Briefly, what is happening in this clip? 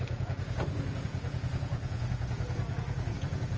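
Side-by-side UTV engine idling with a steady, rapid low pulse.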